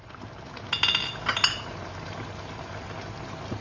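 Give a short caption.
Braised chicken and shiitake mushroom gravy simmering in a wok, with a metal ladle clinking against the wok as it is stirred.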